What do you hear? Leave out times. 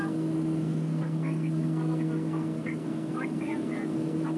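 Steady drone of the King Air B200's twin Pratt & Whitney PT6A turboprop engines and propellers heard inside the cockpit during the climb after takeoff.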